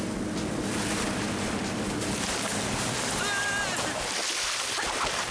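Motorboat engine running with wind and sea waves, a steady hum over a rushing noise; the hum fades out about two and a half seconds in. A brief wavering high call sounds about three and a half seconds in.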